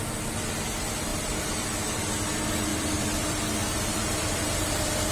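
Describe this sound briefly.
Steady whirring hiss and hum of a large CNC gantry machining center and its auxiliary units running, with faint steady tones.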